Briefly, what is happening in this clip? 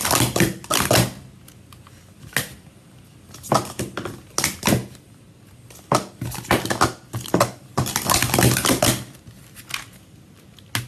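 Plastic sport-stacking cups clacking as they are stacked up and down on a mat, in bursts of rapid clicks with short pauses between them.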